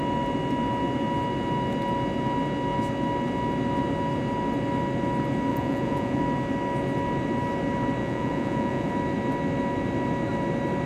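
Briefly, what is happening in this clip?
Steady cabin noise of an Airbus A320 airliner in flight: a loud, even rush of engine and airflow noise, with a few steady whining tones on top.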